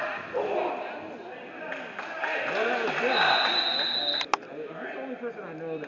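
Spectators' voices and shouts echoing in a gym during a basketball game, with a referee's whistle blown once for about a second a little past halfway that stops play, ending in a sharp smack.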